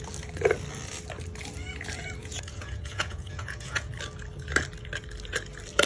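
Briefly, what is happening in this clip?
Chocolate Labrador chewing and biting raw meat and a raw kangaroo tail.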